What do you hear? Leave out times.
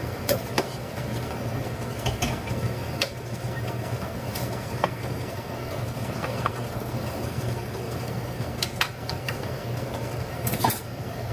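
A pot of soup simmering on a gas stove, with scattered light clinks and ticks over a steady low hum.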